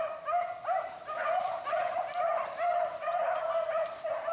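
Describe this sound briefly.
Pack of beagles baying in full cry as they run a rabbit, many voices overlapping almost without a break.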